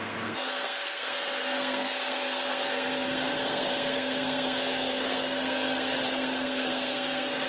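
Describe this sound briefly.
Diesel engines of a self-propelled chip spreader and the dump truck feeding it, running steadily with a strong hum as they pass slowly during chip sealing.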